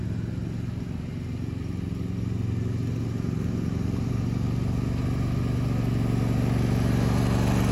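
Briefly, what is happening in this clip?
John Deere S120 riding mower's V-twin engine running steadily while mowing grass.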